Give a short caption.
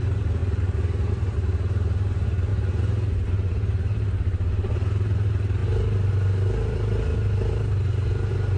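ATV (four-wheeler) engine running steadily during a ride.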